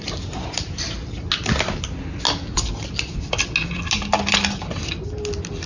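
Scattered small plastic clicks and taps from handling a camera battery and its charger, fitting the battery into the charger.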